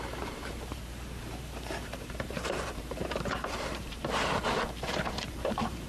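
A VHS cassette and its case being handled and the tape taken out: a few sharp plastic clicks and knocks, the loudest about three seconds in, with scraping and rustling from about four to five and a half seconds in.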